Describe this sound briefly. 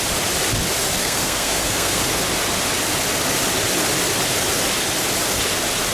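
Heavy rain pouring in a severe thunderstorm with strong wind, a steady rushing noise.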